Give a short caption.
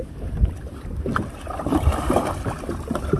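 Wind rumbling on the microphone and sea water lapping against a kayak hull, with scattered small knocks.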